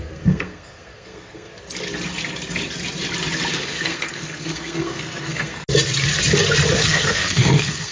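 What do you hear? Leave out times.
Rice being washed by hand in a pot under a running kitchen tap: water streaming and splashing as the grains are swirled, and the rinse water poured off into a stainless steel sink.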